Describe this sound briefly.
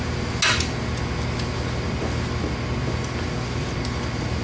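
Occasional metal clicks and clinks from a socket wrench tightening the AC hose fittings on a compressor, over a steady low hum.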